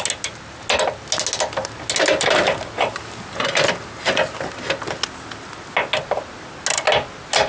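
Socket ratchet wrench clicking in short, quick runs as its handle is swung back, tightening the mounting bolts of a new trailer tongue jack.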